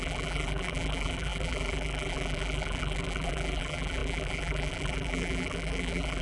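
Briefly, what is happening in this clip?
A motor running steadily with a low, even drone.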